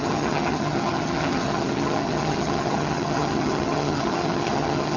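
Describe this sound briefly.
JCB backhoe loader's diesel engine running steadily while the backhoe arm digs into the earth bank.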